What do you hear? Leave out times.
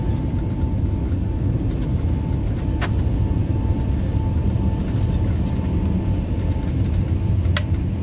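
Jet airliner cabin noise in the climb after takeoff: a steady low rumble of engines and rushing air with a faint whine.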